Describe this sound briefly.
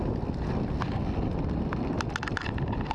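Wind rushing over the camera microphone and the rumble of knobby tyres on a dirt trail, from a Moots Mooto-X RSL mountain bike descending at speed. Scattered clicks and rattles come as the bike jolts over the rough ground.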